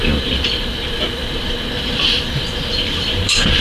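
Steady low background rumble and faint hum of room noise, with a single sharp click or knock about three and a half seconds in.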